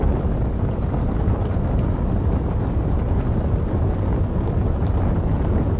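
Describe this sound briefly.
A steady low wind, as for a snowstorm, with faint scattered crackles of burning wood logs.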